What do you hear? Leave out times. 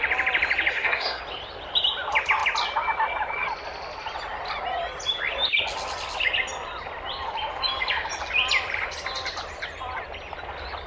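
Many small birds chirping, trilling and whistling at once, a dense chorus of overlapping calls with brief rapid trills scattered throughout.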